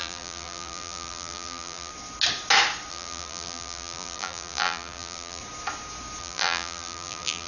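Sharp clicks and light metallic clinks as the zip tie holding the belt on a Printrbot Simple Metal's carriage is cut and the parts are handled. The loudest is a pair of snaps about two and a half seconds in. A faint steady high tone runs underneath.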